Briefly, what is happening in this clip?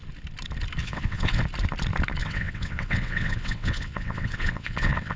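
Mountain bike ridden down a rough dirt trail: tyres rumbling over the ground and the bike rattling and knocking over bumps.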